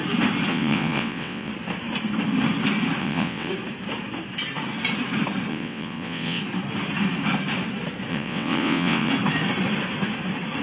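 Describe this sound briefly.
Loaded covered grain hopper cars rolling past at close range.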